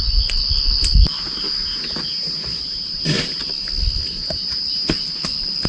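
An insect trilling steadily on one unbroken high note, with a low rumble in the first second and a few light clicks and taps scattered through the rest.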